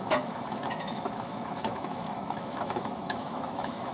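Indo-Chinese wok cooking: a steady rushing noise of the wok burner and frying while crispy chicken is tossed in its sauce. A metal ladle clinks against the wok a few times, sharpest just under half a second in.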